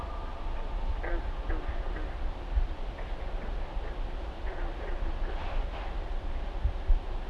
Lake Insula, MN, USA - loons, frogs, wind, Lake Insula, boundary waters Minnesota
Camping on an island in Lake Insula in the boundary waters of Minnesota, I awoke before dawn and recorded these sounds of wind, loons, and frogs.
9 July 2015, 04:15